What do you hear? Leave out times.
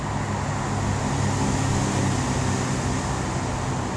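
Steady hum of road traffic.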